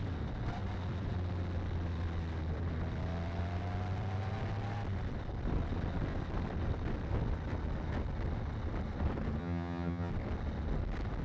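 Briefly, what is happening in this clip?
BMW K1200R Sport's inline-four engine running under way at low revs, with wind rushing over the microphone.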